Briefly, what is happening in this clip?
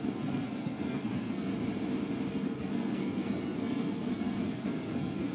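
Steady cabin noise of a Boeing 737-800 in flight, heard inside the cabin beside the wing: the CFM56-7B turbofan engines' constant hum over the rush of airflow.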